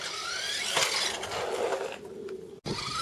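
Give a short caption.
Electric motor of a 1990s toy RC car whining, rising in pitch in repeated sweeps as the car accelerates.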